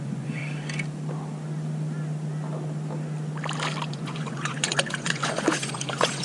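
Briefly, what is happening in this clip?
Water sloshing and splashing around a kayak, with a steady low hum.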